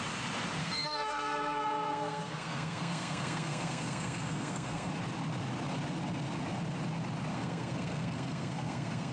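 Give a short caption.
Freight train of fuel tank wagons hauled by a diesel locomotive rolling past close by, with a steady rumble and wheel clatter.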